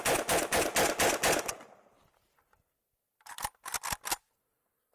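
AK-pattern rifle fired in a rapid string of shots, about five a second for some two seconds, feeding from a dirt-packed KCI steel magazine and cycling without a stoppage. A shorter, quieter run of sharp sounds follows about three and a half seconds in.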